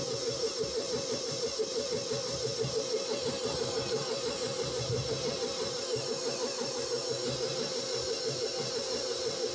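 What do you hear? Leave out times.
KitchenAid bowl-lift stand mixer running steadily, its motor giving a whine that wavers rapidly and evenly, while a stainless metal Beater Blade with scraping edges turns flour into cookie dough in a stainless steel bowl.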